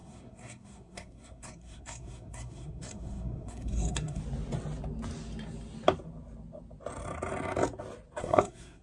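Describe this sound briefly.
Scissors cutting 2 mm headliner (scrim) foam along the edge of a faux-leather panel, trimming off the excess in runs of quick, short snips with brief pauses between runs.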